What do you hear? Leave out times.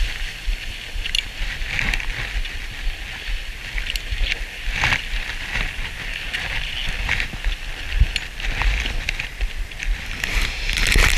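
Skis sliding and scraping over packed snow: a steady hiss with scattered small crackles and clicks.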